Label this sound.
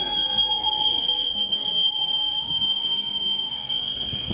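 train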